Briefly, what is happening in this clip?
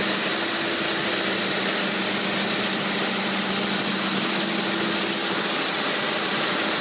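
Large inboard marine diesel engines running steadily, heard from inside the engine room: a loud, even drone with a steady high whine above it.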